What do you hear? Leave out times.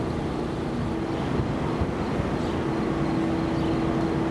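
Wind rumbling on the microphone in open air, with a steady mid-pitched hum that fades in and out.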